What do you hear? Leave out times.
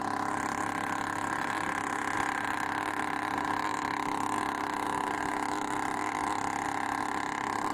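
Boat engines running steadily at speed, over a constant hiss of wind and rushing water.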